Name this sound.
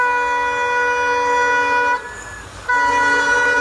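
train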